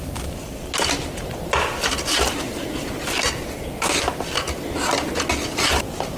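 Footsteps crunching through dry ground cover: a dozen or so short, irregular crunches, roughly one every half second to second.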